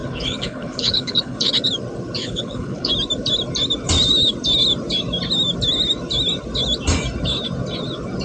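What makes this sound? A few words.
baby bird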